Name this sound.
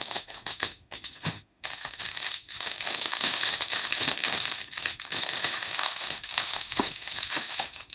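packaging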